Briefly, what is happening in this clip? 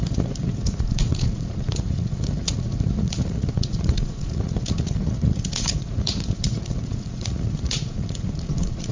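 Wood fire burning in a fireplace: a steady low rumble of flames under constant irregular crackling from the burning logs, with a few louder, sharper pops now and then.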